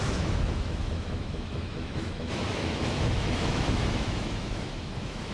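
Waves and sea spray breaking over a warship: a continuous rushing hiss over a low rumble, turning brighter and hissier about two and a half seconds in.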